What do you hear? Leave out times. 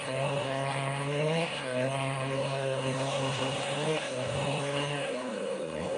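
Chainsaw engine running at high revs while ripping a log lengthwise into slabs, its pitch repeatedly sagging as the chain bogs in the cut and climbing back.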